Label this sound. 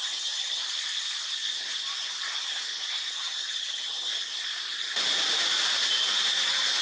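ambient noise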